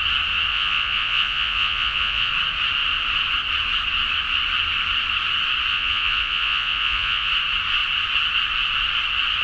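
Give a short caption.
Dense, unbroken chorus of many Japanese tree frogs croaking together, a steady high-pitched wall of calls.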